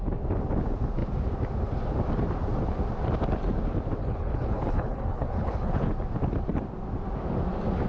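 Wind buffeting the microphone of a camera on a moving vehicle: a loud, steady, low rush with no break.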